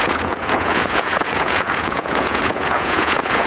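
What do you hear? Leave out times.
Dense, continuous crackling and banging of many fireworks, rockets and firecrackers going off at once, a steady din of overlapping bangs with no pause.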